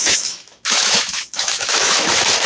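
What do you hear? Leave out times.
Crinkly potato chip bag rustling and crackling in several bursts as handfuls of ruffled potato chips are pulled out and put onto plates.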